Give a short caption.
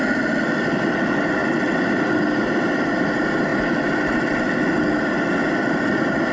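Simulated truck engine from a Sense Innovations ESS Dual Plus sound unit, played through the speakers on a Traxxas TRX4 RC crawler.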